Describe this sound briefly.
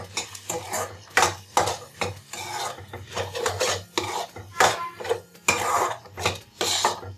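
Steel spatula stirring and scraping a thick onion-tomato masala in a nonstick frying pan as spice powders are mixed in.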